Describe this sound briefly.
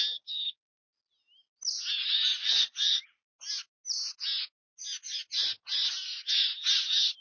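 Mountain chickadee calling.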